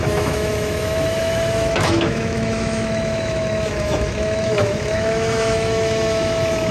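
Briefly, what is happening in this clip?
JCB 3DX backhoe loader's diesel engine running steadily under load with a held whine, punctuated by sharp metallic clanks.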